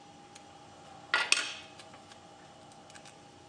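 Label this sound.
tool handling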